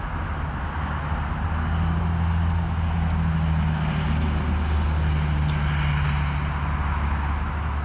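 A distant engine drones steadily with a low hum over a soft hiss. It swells a little through the middle and eases off near the end.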